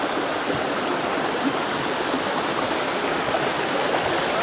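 Shallow forest stream flowing over rocks: a steady water noise.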